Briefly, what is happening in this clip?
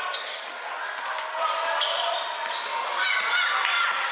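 Basketball being dribbled and bounced on a hardwood sports-hall court, with many voices talking and calling in the background, echoing in the large hall.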